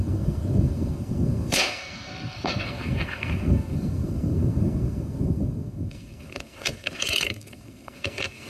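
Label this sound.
rifle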